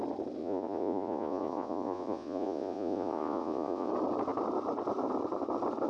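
Steady rushing noise of wind and engine on the microphone of a moving vehicle travelling along a road.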